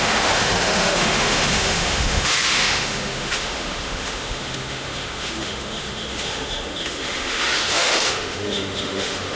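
Outdoor ambience: wind rushing on the microphone, with two short gusts, and a small bird chirping over and over, about three chirps a second, in the second half.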